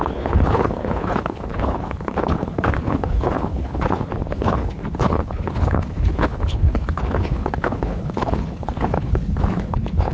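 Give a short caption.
Footsteps crunching and squeaking in deep, fresh snow, one step after another at a steady walking pace.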